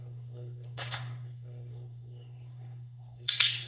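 Dog-training clicker marking a puppy's sit: a sharp double click about a second in and a louder double click near the end, as the puppy settles into the sit. A steady low hum runs underneath.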